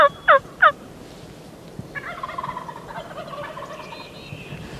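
Turkey yelping: the end of a quick run of loud, falling yelps, about three a second, stopping about half a second in. A fainter, drawn-out call follows.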